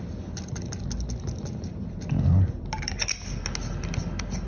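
Small clicks and light taps of a fountain pen and its ink converter being handled while air bubbles are worked out of the ink chamber, with one sharper click a little past the middle.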